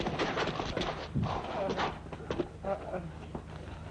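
Kung fu fight soundtrack: short shouted yells and grunts from the fighters with several sharp hit sounds, over a steady low hum.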